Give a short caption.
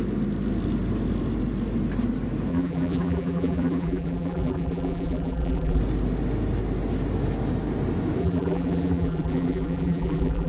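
Steady in-flight cabin noise of an Airbus A330-300: a constant low rush of airflow and engines.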